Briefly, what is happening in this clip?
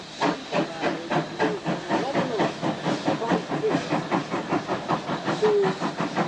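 GWR 57xx-class 0-6-0 pannier tank steam locomotive working under steam.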